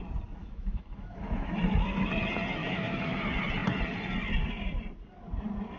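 WPL B36 Ural RC truck's 370 electric motor and metal two-speed gearbox whining as the truck crawls over rock. The whine swells from about a second in, holds steady for roughly three and a half seconds, then drops away. A single sharp click comes near the middle.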